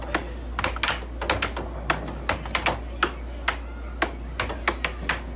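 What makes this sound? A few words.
air hockey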